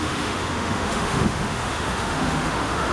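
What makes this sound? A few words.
traffic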